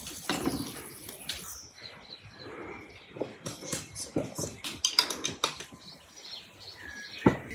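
Birds chirping in the background, with a run of sharp clicks and light knocks midway and one loud knock near the end.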